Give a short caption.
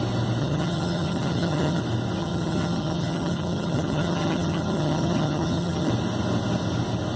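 Boeing 757 jet engines running at low taxi power, heard from inside the passenger cabin as a steady low hum under an even hiss.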